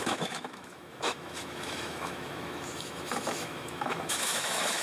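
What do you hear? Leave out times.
Cardboard, plastic bags and paper rustling, crinkling and crunching in uneven bursts as gloved hands dig through dumpster debris, with scattered clicks and knocks from the stiff packing material being moved.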